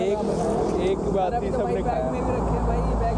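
People talking over the low rumble of road traffic; the rumble swells about two and a half seconds in as a car goes by on the road.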